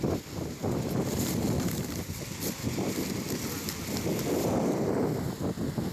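Wind buffeting a phone's microphone: a loud, uneven low rumble that surges and dips.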